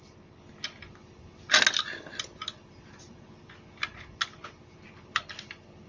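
Metal clinks and clicks of an adjustable wrench working the clutch nut of a Honda Vario 125 centrifugal clutch held in a homemade steel clutch-holder tool, as the nut is tightened. The loudest clatter comes about one and a half seconds in, followed by scattered single clinks.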